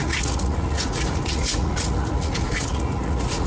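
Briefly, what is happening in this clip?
Metal spoon scraping the seeds out of raw zucchini halves: faint, irregular scrapes and small clicks.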